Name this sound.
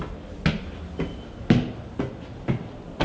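footsteps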